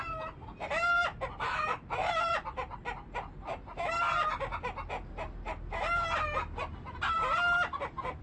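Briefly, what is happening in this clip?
Chickens clucking and calling over and over, in short runs of calls with brief pauses between them.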